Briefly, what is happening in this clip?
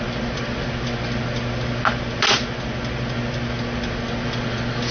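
Hands handling blue painter's tape and small parts on a workbench.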